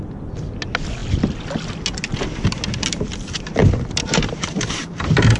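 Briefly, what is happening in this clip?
A hooked cabezon being scooped up with a landing net beside a fishing kayak: water splashing and the net and gear knocking against the kayak, with a few sharp knocks spread through.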